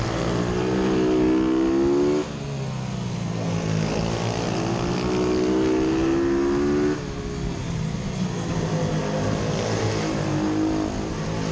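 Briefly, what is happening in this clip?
YCF F125 pitbike's single-cylinder four-stroke engine, heard from on board, revving up in rising pitch along each straight and cutting back sharply as the throttle is shut for each corner, several times over.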